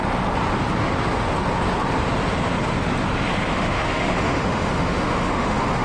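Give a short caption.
Steady outdoor traffic noise from a street.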